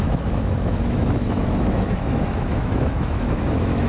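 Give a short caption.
ATV engines running hard off-road, the pitch rising and falling with the throttle.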